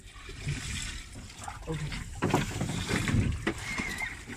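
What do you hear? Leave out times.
Water slapping and sloshing against a small boat's hull, with irregular knocks and clatter as an angler winds in line on a large drum reel.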